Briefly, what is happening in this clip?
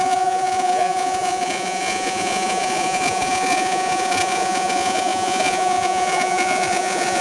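Maka PE70 CNC router running: a steady machine whine made of several held tones over a hiss.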